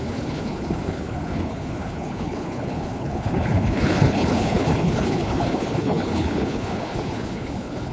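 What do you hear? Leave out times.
Sea waves breaking over rocks and washing up a sandy beach.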